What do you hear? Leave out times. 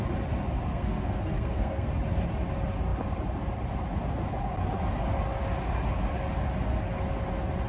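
Inside the cab of a 2012 Peterbilt 389 semi-truck cruising at highway speed.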